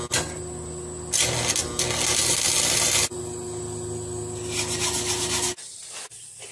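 Arc welding: a crackling, hissing arc struck for about two seconds, over a steady machine hum. The hum drops away about five and a half seconds in, leaving faint scattered clicks.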